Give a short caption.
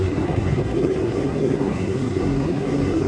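Motorcycle engine running while riding, its pitch rising and falling with the throttle.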